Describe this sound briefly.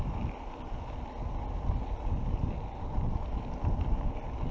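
Wind buffeting an action camera's microphone on a mountain bike riding a rough dirt road, with knobby-tyre rumble and frequent small jolts from the surface. The noise is low and heavy and swells and dips unevenly.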